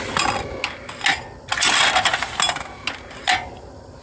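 Atlas AT-150 wobble clay-target trap clicking and knocking as it is repositioned by the wireless remote and throws a clay. There are about six sharp mechanical clicks and knocks, the loudest about a second in and near the end, with a short rush of noise about two seconds in.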